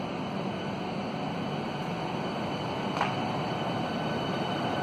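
Southeastern Class 395 Javelin electric multiple unit moving slowly past along the platform: steady running noise with a faint high whine. A single sharp click sounds about three seconds in.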